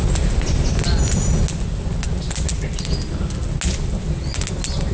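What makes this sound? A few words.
campfire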